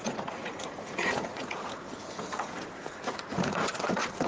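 Chickens scrabbling and sliding down a steep coop exit: a series of scratchy clicks and scrapes, one cluster a little under one and a half seconds in and a dense run near the end.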